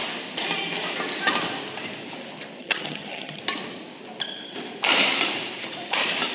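Badminton rackets striking a shuttlecock back and forth in a rally, sharp hits at irregular intervals. The loudest come about five and six seconds in.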